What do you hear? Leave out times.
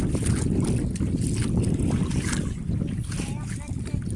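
Wind buffeting the phone's microphone on open water as a steady low rumble.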